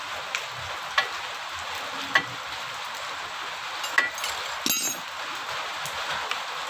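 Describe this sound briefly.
Scattered small metal clicks and clinks from a motorcycle rear brake caliper and its brake pads being handled and fitted.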